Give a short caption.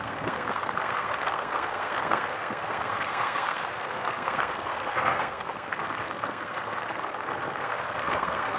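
Wind buffeting the phone's microphone on a moving motorbike, a steady rushing noise over the running noise of the ride, with a few stronger gusts.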